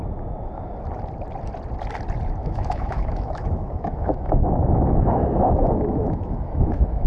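Wind buffeting the microphone and choppy water lapping against a kayak hull, a steady low rushing, with scattered short clicks and knocks in the middle and a slight swell in loudness about four and a half seconds in.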